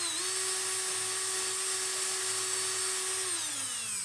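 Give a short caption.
DeWalt DCD771 cordless drill spinning a wire wheel brush on battery cable terminals, cleaning them.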